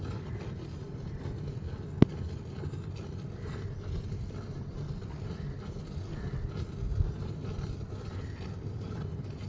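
Buffalo being milked by hand: milk streams squirting into a steel bucket already holding milk, a steady swishing. A single sharp click comes about one and a half seconds in.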